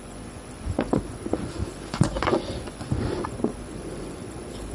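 A few light, scattered clicks and taps from a watch movement being handled in its metal movement holder. They start about a second in and are spread over about three seconds.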